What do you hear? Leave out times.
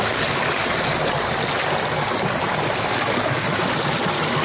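Water rushing out of a concrete culvert pipe and splashing into a ditch in a steady, unbroken flow.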